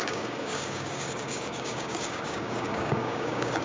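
Allen & Ginter baseball cards sliding and rubbing against each other as a stack is flipped through by hand. There is a faint click about three seconds in.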